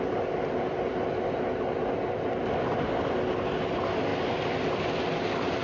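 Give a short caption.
O gauge model passenger train running past on three-rail track: a steady rolling rumble of wheels on the rails, with a steady hum under it.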